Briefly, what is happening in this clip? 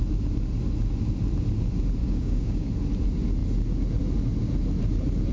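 Steady low cabin rumble inside a Boeing 737-400 on descent, the noise of its CFM56-3 engines and the airflow heard through the fuselage.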